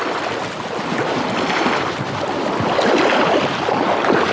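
River water rushing and splashing, with irregular splashes that get louder about three seconds in.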